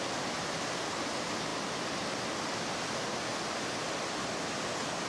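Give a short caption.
Whitewater rapids rushing loudly and steadily over a boulder-strewn ledge, an unbroken wash of water noise.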